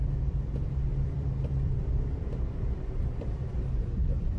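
Citroën Xantia Activa heard from inside the cabin on a rain-soaked track: steady engine rumble and wet road noise, with faint ticks about once a second.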